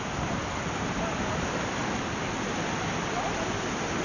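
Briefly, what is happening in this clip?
Shallow river water pouring over small stepped concrete weirs: a steady rushing.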